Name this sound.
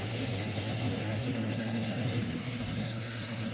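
engine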